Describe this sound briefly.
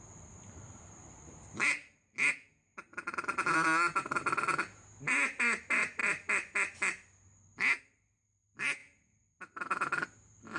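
Hand-turned maple duck call with an Echo open-water single-reed insert, blown in quacks.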